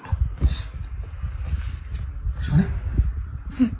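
Claymore rechargeable camping circulator fan switched on and running, its airflow buffeting the microphone as an uneven low rumble that starts about a third of a second in. A couple of short voice sounds come near the end.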